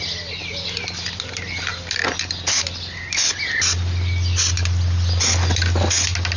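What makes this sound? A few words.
spray can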